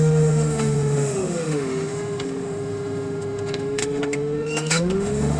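Diesel engine of a hydraulic car crusher running steadily, its pitch dipping about one and a half seconds in and climbing again about five seconds in. A few faint clicks sound near the end.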